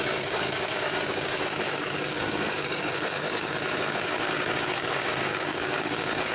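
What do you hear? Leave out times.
Small two-stroke chainsaw engine fitted to a bicycle, running steadily at an even speed.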